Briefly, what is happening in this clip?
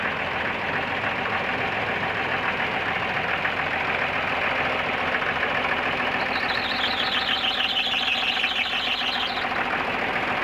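1966 Case 930 loader tractor's engine running steadily as the tractor is driven.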